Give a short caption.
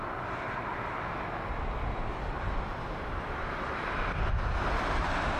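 Jet aircraft engine noise at an airport, swelling and fading in waves.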